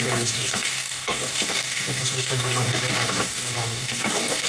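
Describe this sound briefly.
Pork chunks sizzling in a nonstick wok while a wooden spatula stirs and turns them, with frequent scrapes and knocks of the spatula against the pan.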